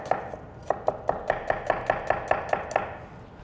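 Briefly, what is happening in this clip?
Chef's knife slicing a yellow onion on a wooden cutting board.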